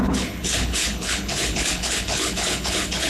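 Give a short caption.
Spice shaker of onion powder shaken over a bowl of flour.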